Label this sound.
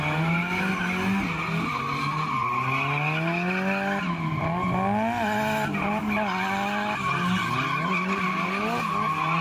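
drift car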